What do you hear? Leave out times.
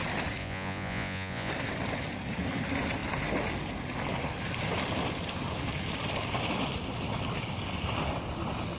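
Fountain jet splashing steadily into its shallow basin, a constant hiss of falling water, with a few low wind thumps on the microphone.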